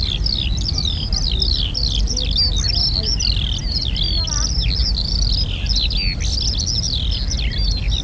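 Songbirds singing a dense, continuous run of high chirps and warbles, over a steady low rumble.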